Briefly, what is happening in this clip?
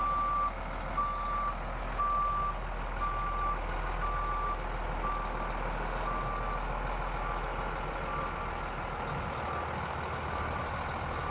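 Reversing alarm on a 1994 Peterbilt 375 dump truck beeping steadily and growing fainter as the truck backs away, over its running Cummins M11 diesel engine.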